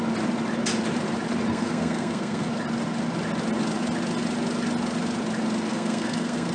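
Engine of a Scania K280 city bus running, heard from inside the passenger saloon: a steady hum that drops slightly in pitch near the end. A brief click about half a second in.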